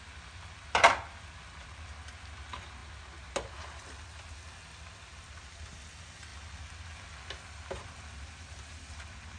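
Egg noodles with chicken and tofu sizzling in a frying pan as they are tossed with a spatula and chopsticks. Utensils knock against the pan a few times, the loudest about half a second in.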